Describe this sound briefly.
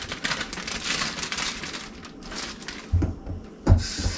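Plastic zip-top bag crinkling and rustling as it is handled.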